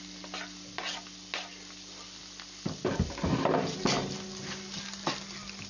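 Onions and garlic sizzling in a non-stick frying pan, with a plastic slotted spatula clicking and scraping against the pan as it stirs, busier from about two and a half seconds in. A steady low hum runs underneath.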